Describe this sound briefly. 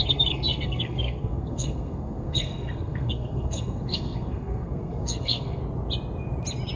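A flock of cedar waxwings calling.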